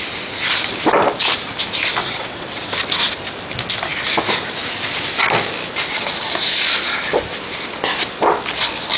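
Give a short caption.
Pages of a hardcover art book being turned and handled: repeated paper swishes and rustles, with many short sharp taps scattered among them.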